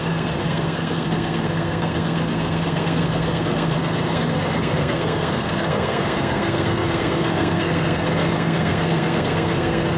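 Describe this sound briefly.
Concrete mixer truck's diesel engine running steadily, a low even drone with a steady hum.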